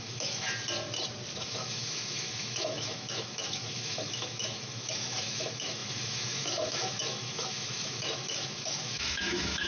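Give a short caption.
Sliced raw meat sizzling in hot oil in a wok, with a metal spatula scraping and tapping against the wok as it is stir-fried.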